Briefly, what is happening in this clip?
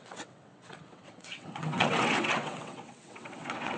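A door being opened and pushed shut: two rolling, scraping runs, the first the loudest.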